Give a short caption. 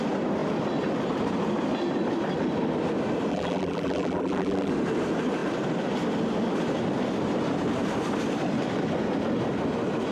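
Empty intermodal well cars of a freight train rolling past close by: a steady, even noise of steel wheels on the rails.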